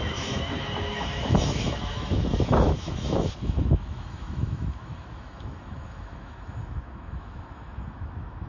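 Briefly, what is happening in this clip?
West Midlands Railway Class 350 Desiro electric multiple unit pulling away: its traction equipment whines in several tones that rise steadily in pitch as it gathers speed.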